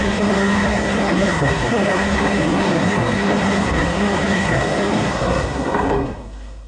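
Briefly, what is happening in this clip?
Beko WKB 61022 front-loading washing machine in its rinse stage: the drum motor hums steadily while the wet laundry tumbles and sloshes in the drum.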